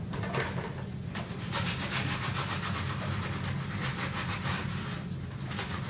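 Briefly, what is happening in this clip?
Kitchen tap running into a sink while dishes are washed by hand, with a few sharp knocks of dishware against the sink.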